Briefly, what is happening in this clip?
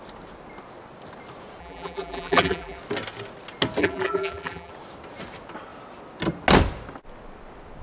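Fiberglass truck camper's entry door clicking open, creaks as someone steps down the fold-out metal steps.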